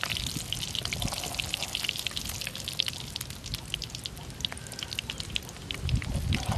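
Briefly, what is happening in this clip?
Hot cooking oil sizzling and spitting in a pan over a charcoal fire, a dense patter of small crackles.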